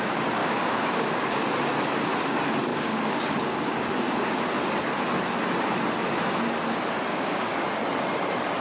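Steady heavy city street traffic: double-decker buses and cars passing close by, with a continuous rumble of engines and tyres.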